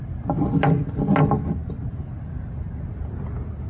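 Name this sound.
cookware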